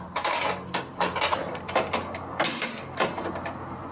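Torque wrench ratcheting in short strokes, a series of sharp clicks about two or three a second, while tightening the rear nut and bolt of a lower control arm.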